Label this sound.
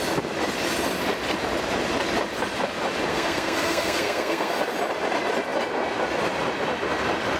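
freight train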